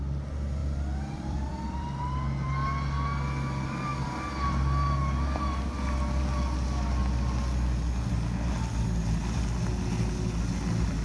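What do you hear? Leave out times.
Caterpillar 902 compact wheel loader's diesel engine running as the machine drives and manoeuvres.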